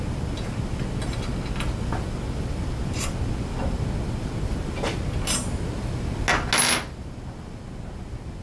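A black metal bolt dropped and clattering onto the router's base board, two quick hits and then a short rattle with a brief high metallic ring, about six and a half seconds in. Before it, light scattered clicks of a hex key and bolts against the aluminium frame.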